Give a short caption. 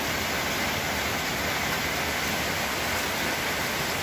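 A steady, even hiss of background noise with no breaks or changes.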